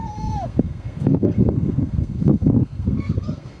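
Dolphin calling above the water: a squeaky whistle at the start that holds its pitch for about half a second and then drops, and a shorter call near the end, over a steady low rumble.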